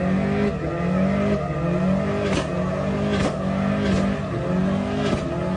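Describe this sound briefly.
Suzuki Samurai running hard with its tyres squealing.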